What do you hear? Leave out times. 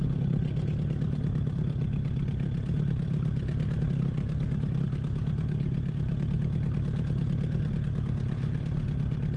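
Outboard motor of a small tiller-steered boat running steadily under way.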